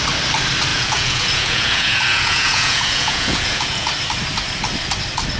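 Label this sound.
horse hooves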